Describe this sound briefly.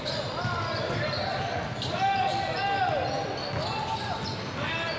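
Basketball bouncing on a hardwood gym floor during play, with spectators' voices and shouts echoing around a large hall.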